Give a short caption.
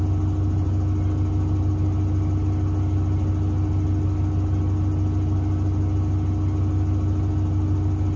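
Miele W1 front-loading washing machine running with a steady, deep hum that does not change.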